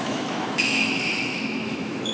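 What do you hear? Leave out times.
Badminton rally in a large echoing sports hall.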